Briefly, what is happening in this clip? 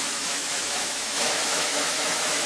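Garden hose spray nozzle spraying water onto a silkscreen in a metal washout booth, washing out the unexposed photo emulsion to reveal the design.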